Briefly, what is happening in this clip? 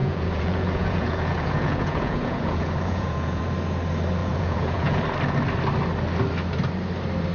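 Diesel engine of a Takeuchi compact excavator or track loader running steadily while it works, with a few short knocks and clanks.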